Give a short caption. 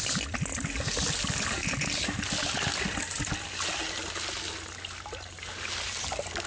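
Water poured from a clay pot into a steel pot, splashing and trickling, while a hand stirs crushed jaggery in it. Loudest as the pour begins.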